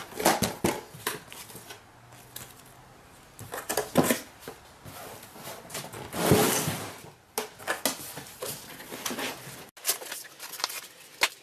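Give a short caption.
Cardboard radiator packaging being opened and handled: flaps and an inner box scraping, sliding and knocking.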